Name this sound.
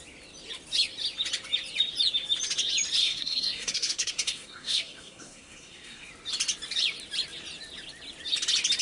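songbird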